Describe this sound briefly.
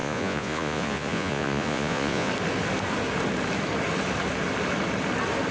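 Chopped okra deep-frying in a large iron kadai of hot oil: steady, loud sizzling and bubbling.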